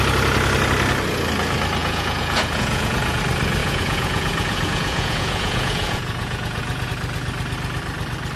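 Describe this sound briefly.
Sonalika tractor's diesel engine running close by.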